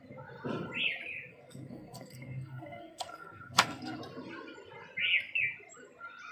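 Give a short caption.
Two sharp knocks of a knife cutting through chicken on a board.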